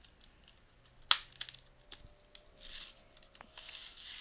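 Clear plastic packaging handled as earphones and their cable are pulled out of it: one sharp plastic click about a second in, a few light ticks, then soft plastic rustling.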